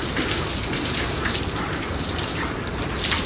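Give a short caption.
Water running steadily from a hose and splashing onto a horse's coat and the floor as the horse is washed.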